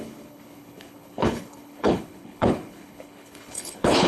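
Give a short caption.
Five sharp thumps or knocks.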